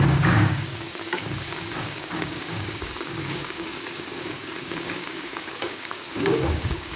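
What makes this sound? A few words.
kitchen work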